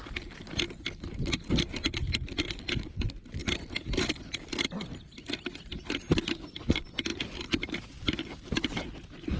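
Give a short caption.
Rattling and jangling of metal collar hardware right at a collar-mounted camera as a Weimaraner moves along, with the jostling knocks of the camera mount and paws on gravel. It is a constant, irregular clatter of quick clicks and knocks with no break.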